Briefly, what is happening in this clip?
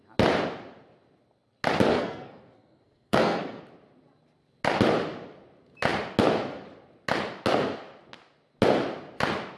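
Fireworks fired shot after shot from the ground.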